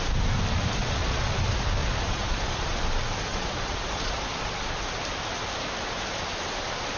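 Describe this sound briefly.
Steady rain falling.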